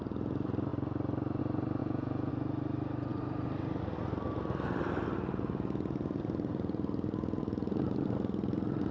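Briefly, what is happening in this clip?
Yamaha Scorpio 225's single-cylinder four-stroke engine running while riding, heard from the handlebar.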